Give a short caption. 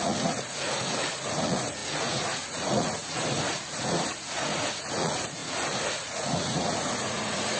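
High-pressure washer jet spraying water against a truck's muddy bodywork.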